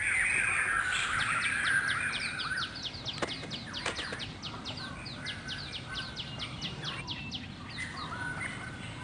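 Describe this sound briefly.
Wild birds calling outdoors.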